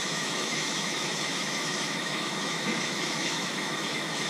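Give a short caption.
Pots of water on a stovetop giving a steady, even hiss as they heat.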